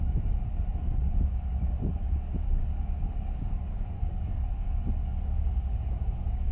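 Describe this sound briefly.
Steady low rumble with a constant mid-pitched hum above it from a large container ship passing close by.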